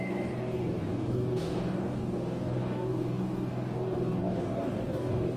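A steady low mechanical hum of several even tones, with a faint brief rustle about one and a half seconds in.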